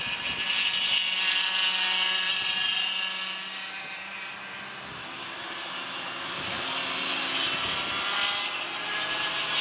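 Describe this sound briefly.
Several cadet racing go-kart engines buzzing at high revs as the karts lap the circuit.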